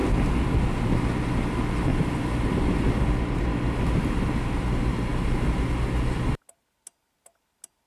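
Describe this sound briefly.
Car engine and road noise heard from inside the cabin while driving, a steady low rumble.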